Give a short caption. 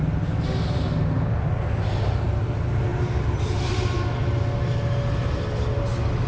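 Heavy road traffic rumbling at a junction, with truck and car engines running close by. Several short air-brake hisses stand out.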